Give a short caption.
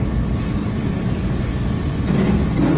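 Steady hum of kitchen background noise.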